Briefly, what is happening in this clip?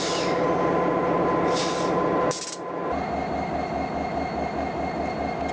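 Diesel freight locomotives at close range.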